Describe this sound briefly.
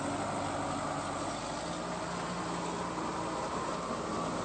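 Diesel tractor engines running steadily as the tractors haul a loaded trolley through deep mud.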